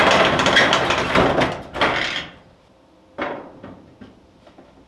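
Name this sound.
power drill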